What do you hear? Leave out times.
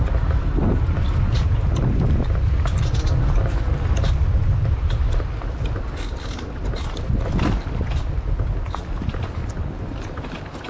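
Wind rumbling on the handlebar action camera's microphone as a mountain e-bike rides a dirt singletrack, with scattered sharp knocks and rattles as the bike jolts over roots and rocks.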